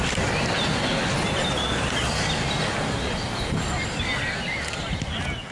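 Open-air ambience with scattered bird chirps and a few faint clicks over a low, even background noise, fading out at the end.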